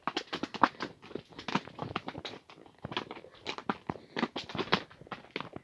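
Horse's hooves striking and crunching on a loose, stony trail at a walk: an uneven run of clicks and knocks, several a second.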